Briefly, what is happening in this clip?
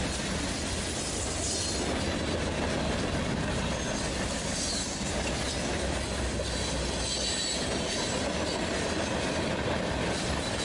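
Freight train cars rolling past: a steady rumble of steel wheels on the rails, with short high wheel squeals now and then.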